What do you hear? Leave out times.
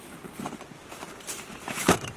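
Cardboard cases of clay targets being handled on a table: irregular knocks and scrapes of the boxes, with rustling of cardboard and packing paper.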